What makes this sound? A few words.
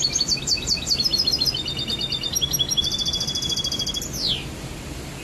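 hybrid finch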